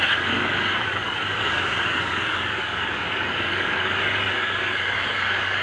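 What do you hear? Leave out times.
Can-Am Commander 800 side-by-side's Rotax V-twin engine running steadily at low speed, heard from the hood.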